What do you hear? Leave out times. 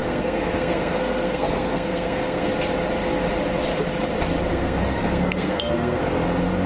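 Cabin sound of a 2003 Orion VII bus with a Detroit Diesel Series 50 engine under way: steady engine and road rumble with a constant whine.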